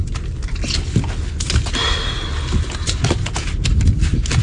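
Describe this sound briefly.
Low steady rumble of wind on the microphone, with scattered knocks, clicks and rustles of a catch being handled on a fishing kayak.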